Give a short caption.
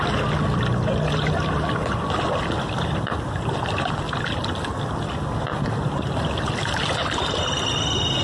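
Water sloshing and splashing from a crowd of American coots and ducks jostling in the shallows.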